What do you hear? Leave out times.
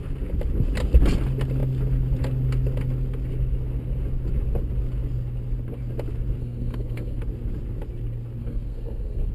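Inside the cab of a 4x4 crawling over a rocky mountain trail: a low engine and drivetrain rumble.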